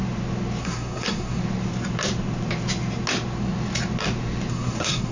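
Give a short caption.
Trading cards being flipped one at a time off a freshly opened pack, each card snapping or clicking as it is slid off the stack.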